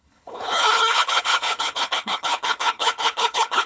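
A hen cackling: a fast, unbroken run of clucks, about six or seven a second, starting half a second in.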